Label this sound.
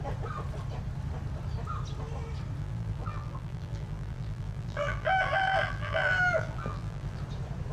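rooster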